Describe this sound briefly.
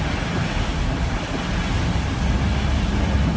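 Steady driving noise from inside a car on a rain-soaked road in hurricane winds: a low engine and tyre rumble with a hiss of wind and rain on the car.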